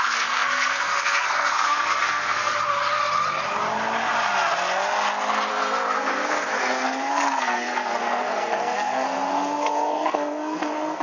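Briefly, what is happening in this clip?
Drift cars sliding round the track: engines revving, their pitch repeatedly rising and falling, over continuous tyre screech.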